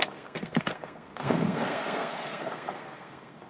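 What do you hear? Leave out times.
A German Shepherd's paws thudding on a wooden jetty in a quick run of knocks.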